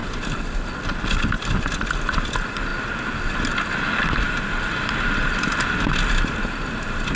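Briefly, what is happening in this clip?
Mountain bike ridden fast down a dirt forest trail: a steady rush of tyre and air noise, with frequent sharp knocks and rattles as the bike hits bumps.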